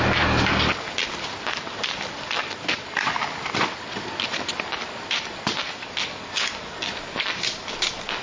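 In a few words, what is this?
engine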